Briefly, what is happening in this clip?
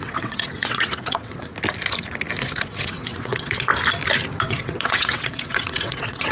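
Hands pressing and squeezing slime: first a dense crackling as a hand breaks through the crisp, hardened crust of a slime.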